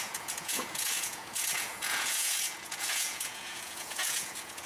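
Trampoline springs creaking and rattling in irregular short bursts as wrestlers shift their weight and get up on the mat.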